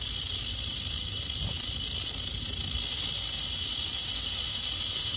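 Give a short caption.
Western diamondback rattlesnake (Crotalus atrox) rattling its tail without a break, a steady high, dry buzz, the snake's warning signal.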